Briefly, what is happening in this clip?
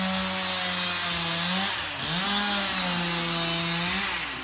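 Two-stroke chainsaw running at high revs while cutting wood.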